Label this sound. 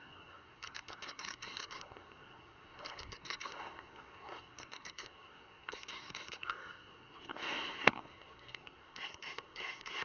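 crow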